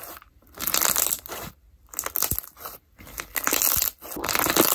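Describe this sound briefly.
Clear crunch slime, a clear base with crunchy block beads mixed in, pressed and squeezed by hand.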